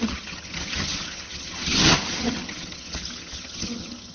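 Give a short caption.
Dry straw crackling and rustling as it is pressed by hand into a woven plastic sack, with short crunches and the sack material crinkling.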